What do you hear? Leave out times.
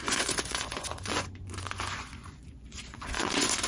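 Hands squishing and pressing a clear crunchy slime mixed with bingsu foam beads and soft star add-ins, giving a dense run of crackling crunches.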